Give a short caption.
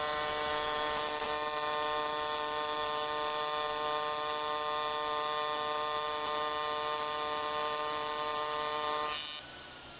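AC TIG welding arc from a Miller Multimatic 220 AC/DC on quarter-inch aluminum at about 210 amps, near the machine's maximum output: a steady, evenly pitched electric buzz.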